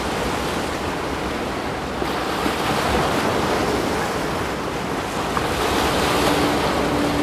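Sea surf: waves breaking and washing in a steady rushing wash that swells and eases, with some wind on the microphone.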